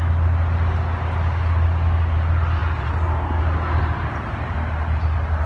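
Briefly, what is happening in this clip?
The 6.7-liter Cummins turbo-diesel inline-six of a 2016 Ram 2500 idling steadily, heard from the open engine bay.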